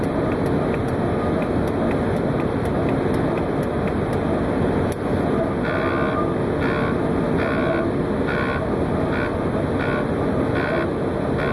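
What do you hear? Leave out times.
Automated conformal-coating dispensing robot running over a steady machine noise.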